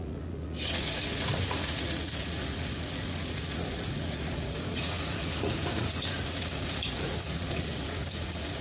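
Hot oil sizzling and crackling as a ball of leafy-greens fritter batter is dropped into the kadai, starting suddenly about half a second in. The sizzle swells again about four and a half seconds in and near the end as more batter goes into the oil.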